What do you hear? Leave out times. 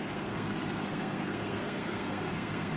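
Lobster boat's engine running steadily under way, over the rush of water and wind.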